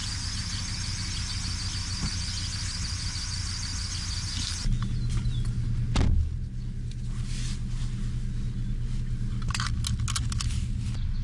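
Outdoor street ambience with a high-pitched squeal, then, from inside a small car, the engine's steady low hum, a heavy thump of a car door shutting about halfway through, and a few sharp clicks near the end.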